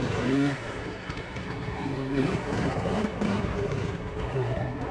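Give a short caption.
Two-stroke snowmobile engine running under throttle on a trail, its revs wavering up and down.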